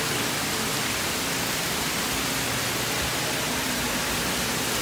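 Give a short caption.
A low hum.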